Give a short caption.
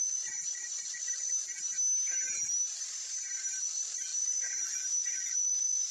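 Electric angle grinder running with a steady high whine as its disc grinds a steel square-tube frame, the grinding noise pulsing as the disc is worked against the metal.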